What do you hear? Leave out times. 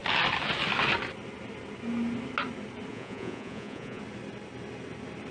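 Hot Wheels blister-pack cards being handled.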